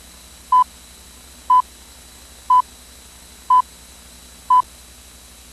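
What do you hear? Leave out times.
Slate countdown beeps on a broadcast commercial tape.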